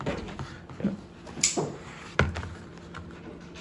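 A sealed cardboard card pack being worked open by hand, with a few dull knocks and bumps of the box on a stone countertop. About one and a half seconds in there is a short, sharp scratch or rip of the packaging, and the loudest knock follows just after.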